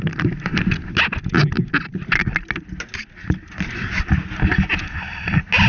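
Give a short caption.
Handling noise on the camera: fabric rubbing and scraping against the microphone.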